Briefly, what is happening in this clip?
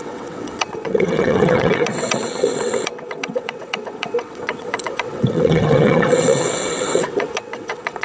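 A scuba diver's breathing through a regulator.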